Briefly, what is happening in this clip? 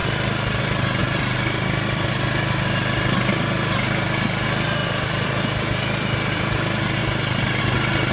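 Walk-behind Agria motor hoe's small petrol engine running steadily as its tines work through sodden, muddy soil.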